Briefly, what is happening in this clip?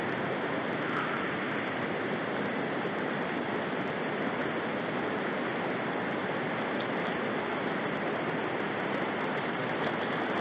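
Shallow river rapids rushing steadily over rocks, a continuous even wash of water.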